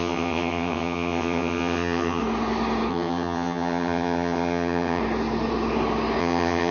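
Flatbed tow truck's engine idling: a steady, unchanging hum.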